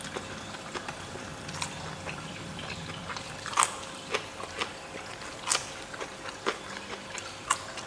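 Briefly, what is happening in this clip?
Eating sounds from people eating rice, fried fish and raw vegetables by hand: chewing and crunching with irregular sharp clicks of food and fingers on plates, over a faint steady hum.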